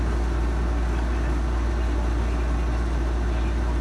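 A steady low hum under a faint even hiss: room tone with no distinct event.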